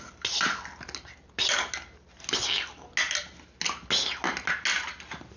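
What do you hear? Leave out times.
Chunky plastic toy building blocks clattering and clicking as they are handled and pressed together, in a string of sharp knocks.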